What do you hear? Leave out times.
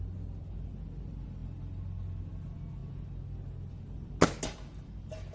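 Beeman Dual spring-piston air rifle firing one shot.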